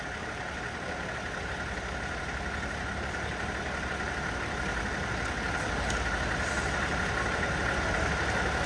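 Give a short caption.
Steady low hum of an idling vehicle engine, slowly growing louder.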